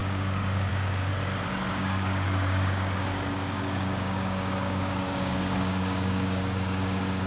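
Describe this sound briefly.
Walk-behind gas lawn mower engine running steadily as the mower is pushed across grass.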